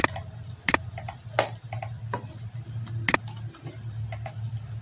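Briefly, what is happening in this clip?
Computer mouse clicks and keyboard key taps: a handful of sharp clicks.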